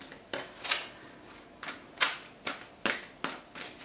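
Tarot deck being shuffled by hand: a string of sharp card snaps and slaps, about two or three a second, irregularly spaced.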